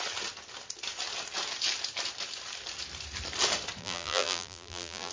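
Clear plastic packaging crinkling and crackling unevenly as it is handled and pulled open by hand, a little louder about two thirds of the way through.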